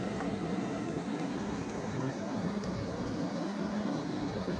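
Shallow river water rushing over and around boulders, a steady close-up rush.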